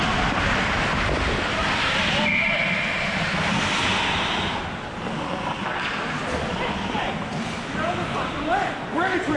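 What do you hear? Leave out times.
Ice hockey in play heard from a helmet camera.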